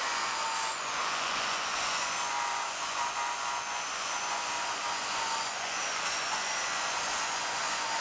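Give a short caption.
Angle grinder with a sanding disc sanding carved wood: a loud, steady grinding rush with a high whine that wavers in pitch as the disc works the wood.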